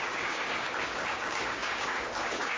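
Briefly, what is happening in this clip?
Audience applauding.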